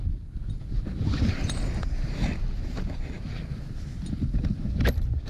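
Wind buffeting a head-mounted action camera's microphone, an uneven low rumble that rises and falls in gusts. Scattered clicks and rustles of parachute gear and dry grass being handled sound over it.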